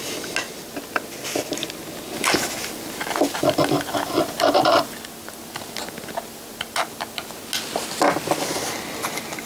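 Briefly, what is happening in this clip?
Handling noise from a satellite LNB being taken apart by hand: its plastic cap and metal housing click, knock and scrape against a small screwdriver and the table. There are scattered sharp clicks throughout and a few denser bursts of scraping and rattling.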